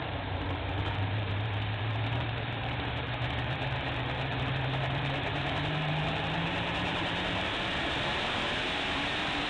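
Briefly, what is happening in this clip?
International Harvester 966 pro stock pulling tractor's diesel engine revving up under full load as it pulls the sled.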